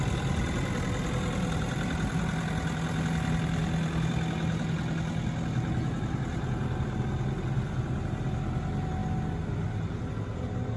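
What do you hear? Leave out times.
Diesel engine of a 2015 Kobelco SK75SR-3E 7.5-tonne excavator idling steadily, at an even pitch with no revving.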